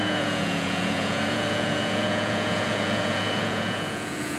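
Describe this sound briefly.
Heavy diesel engines of a Krone Big X V12 self-propelled forage harvester and a silage truck running in the field.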